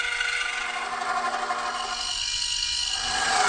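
KitchenAid stand mixer running at low speed, its motor giving a steady whine as the flat beater turns through butter and cream cheese frosting while powdered sugar is mixed in.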